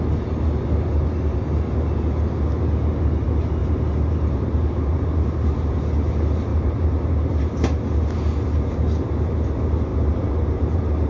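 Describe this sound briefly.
Inside an Irish Rail 2800-class diesel railcar running along on the approach tracks: a steady low drone of the underfloor engine and running gear with wheel-on-rail noise.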